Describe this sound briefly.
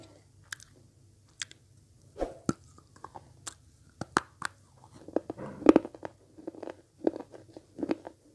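Red slate pencil blocks being bitten and chewed right at an earphone microphone held to the mouth: sharp crunchy snaps as pieces break off, with grinding chews in between, repeating irregularly.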